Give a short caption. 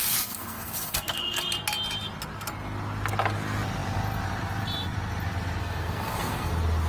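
Short hisses of gas and sharp clicks from a roadside soda stall's carbonating machine.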